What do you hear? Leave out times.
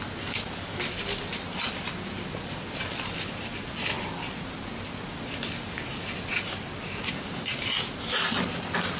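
Thin drink-can aluminium being folded and crimped by hand with a small tool: light scattered clicks and crinkles.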